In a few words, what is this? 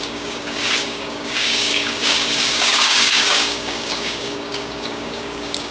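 packaging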